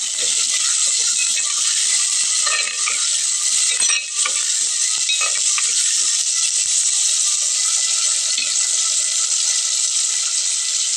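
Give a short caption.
Hot oil sizzling in a clay pot, with seeds crackling in it as many sharp pops.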